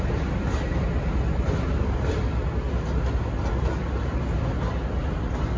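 V/Line passenger carriages rolling past on the rails with a steady rumble, with faint clicks about once a second from wheels running over rail joints.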